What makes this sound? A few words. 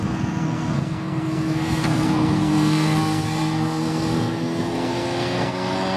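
race car engine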